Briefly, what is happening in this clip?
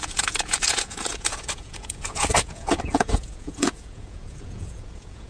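Hands handling a plastic parts organizer box and small metal keyring parts: light rustling and clatter with scattered sharp plastic-and-metal clicks.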